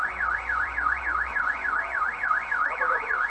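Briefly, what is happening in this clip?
Car alarm siren sounding continuously in a fast, evenly repeating up-and-down warble.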